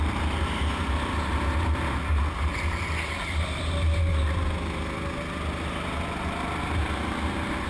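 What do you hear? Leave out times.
Go-kart driving hard around a track, its motor note rising and falling with speed through the corners, over a steady wind rumble on the microphone.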